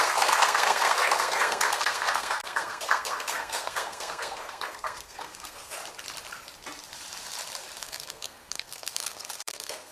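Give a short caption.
Applause from a small group of people clapping in a room.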